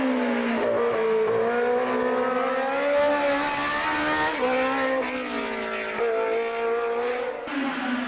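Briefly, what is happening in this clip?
Racing car engines revving hard on a hillclimb, pitch repeatedly climbing and dropping with gear changes and corners as the cars pass one after another.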